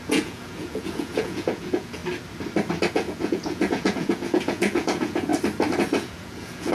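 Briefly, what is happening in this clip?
Screw being driven by hand into a flat-pack desk panel.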